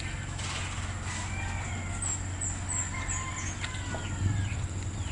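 A rooster crowing faintly, with a few short high bird chirps partway through and a steady high whine underneath.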